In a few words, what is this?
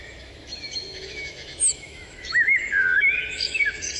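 birds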